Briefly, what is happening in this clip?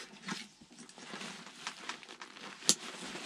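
Nylon fabric of an Osprey Exos 48 backpack rustling as its top lid is pulled over and its straps are handled.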